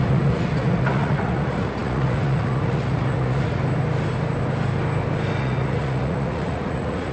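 Electric motor driving a chain-and-sprocket mechanism, running steadily with a low hum and a noisy mechanical rattle and scrape as the chains slowly drag a block along a stone beam. A small click about half a second in.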